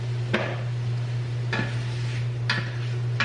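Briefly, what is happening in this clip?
Shrimp and crab sizzling in hot melted butter in a skillet.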